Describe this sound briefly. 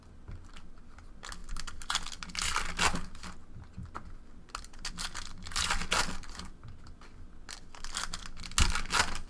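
Foil wrappers of Panini Prizm trading-card packs being torn open and crinkled.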